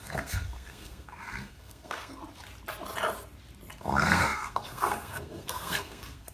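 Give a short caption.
A dog vocalizing in a few short separate bursts.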